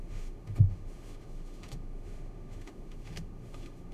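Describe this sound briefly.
A handful of basketball trading cards being flipped through by hand: stiff card stock sliding and flicking off the stack in quick light clicks and rustles, with a few louder taps scattered through.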